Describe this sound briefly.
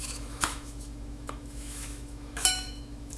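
Two metal spatulas scraping and tapping on the surface of a cold pan as they chop and spread a freezing ice cream mix, in repeated scraping strokes broken by sharp clicks.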